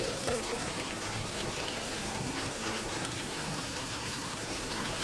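Steady sizzling hiss of oil in a tempura deep-fryer, with a sharp knock near the end.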